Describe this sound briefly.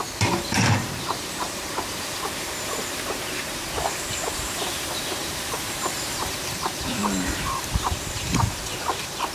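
Metal lid set onto a large metal cooking pot.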